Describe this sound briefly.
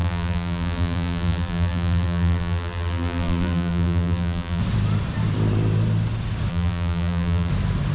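Steady traffic on a rain-soaked city road: cars and motorbikes passing on the wet surface, with rain falling.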